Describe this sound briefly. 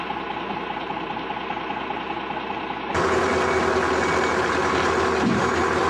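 Heavy lorry diesel engines running in a yard.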